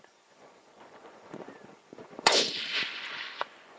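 A single rifle shot from a Tikka T3 chambered in 6.5×55 Swedish about two and a half seconds in, its report trailing off over about a second.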